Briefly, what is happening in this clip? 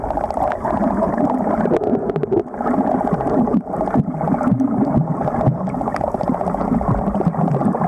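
Muffled underwater noise of water moving around a submerged camera: a steady rush with irregular low thumps.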